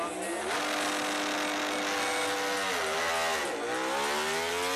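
Ducati MotoGP race bike's V4 engine held at steady revs, dipping briefly after about three seconds, then rising in pitch as the bike pulls away.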